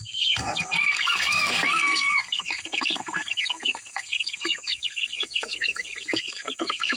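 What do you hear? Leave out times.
A flock of young chickens peeping and chirping nonstop in high, short calls.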